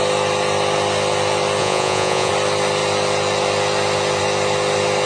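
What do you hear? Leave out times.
Angle grinder with an abrasive disc running against a chrome hydraulic cylinder rod, a steady hiss of grinding.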